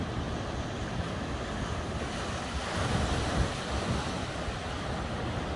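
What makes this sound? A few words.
ocean waves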